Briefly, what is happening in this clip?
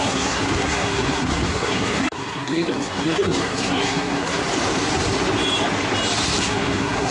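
Several people talking indistinctly over each other in a crowded shop, over a steady background noise.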